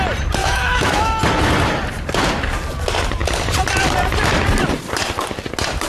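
Paintball markers firing in irregular strings of sharp pops, several a second, from more than one gun.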